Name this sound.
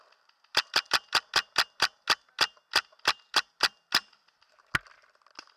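paintball gun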